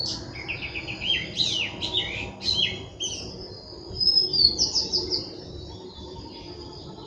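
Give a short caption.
Songbirds singing.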